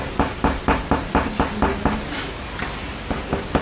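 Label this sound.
coloured pencil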